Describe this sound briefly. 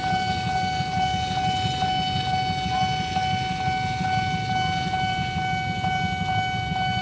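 Railway level-crossing warning alarm sounding one unbroken high tone, over a steady low rumble.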